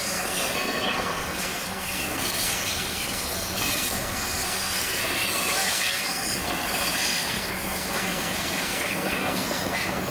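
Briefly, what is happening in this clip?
Double-stack container train's well cars rolling past: a steady rumble and rattle of steel wheels on the rails.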